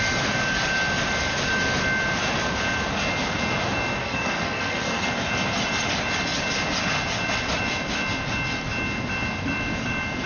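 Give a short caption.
CN intermodal freight train's cars rolling past close by, a steady rumble with wheel clatter on the rails. The grade crossing's warning bell rings steadily throughout.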